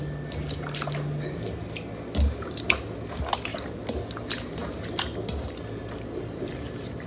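Small spice jars handled and shaken over a stainless steel mixing bowl: a string of irregular light clicks and taps, the sharpest about two to two and a half seconds in.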